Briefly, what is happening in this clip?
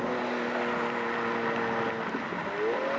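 Supercar engines, several in turn, revving and accelerating hard. The engine pitch climbs, drops and climbs again through gear changes.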